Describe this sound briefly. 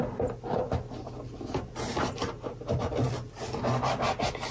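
Clear plastic dividers sliding into the slots of a Lure Lock deep tackle box: plastic scraping on plastic, with short clicks and taps as each divider is pushed into place.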